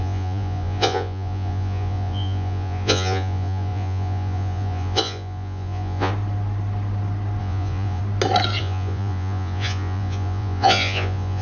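About five sharp clinks of hands and kitchen utensils against a dish as fish and seasonings are arranged in it, the loudest about halfway through, over a steady low hum.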